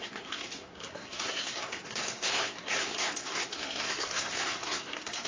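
Thin plastic bag crinkling and rustling irregularly as a large graphics card is slid out of it.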